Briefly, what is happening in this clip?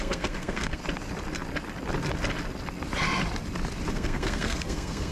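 E-mountain bike riding over a rough, muddy trail: tyres rolling, frame and parts rattling with many small knocks, and wind rushing over the camera microphone.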